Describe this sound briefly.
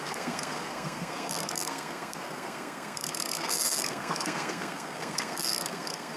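Fixed-spool spinning reel ticking in short spells as line is wound in or pulled off while playing a fish, over a steady wash of sea on the rocks.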